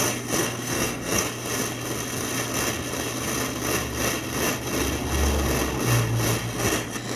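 Arc of a Seibi EG-M100Li lithium-battery gasless (flux-core) semi-automatic welder welding 3 mm steel at full voltage with the current raised, giving a steady crackling sizzle that cuts off right at the end. At this setting the wire feed keeps up and the weld penetrates deeply.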